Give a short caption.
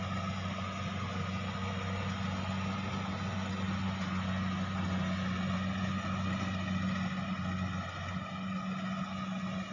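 Diesel engine of a crawler rice combine harvester running steadily at a constant pitch.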